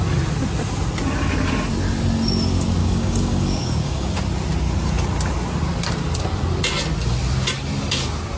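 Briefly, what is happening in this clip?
Steady low rumble of street traffic.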